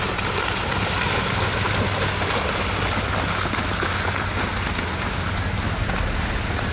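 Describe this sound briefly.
Outdoor background noise with faint, indistinct voices and a steady low rumble.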